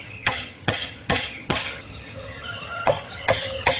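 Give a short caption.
Hammer nailing wooden slats onto a peeled wooden pole.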